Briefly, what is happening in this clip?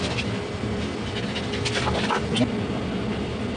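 Scissors snipping clear plastic label sheet: a few short, sharp snips.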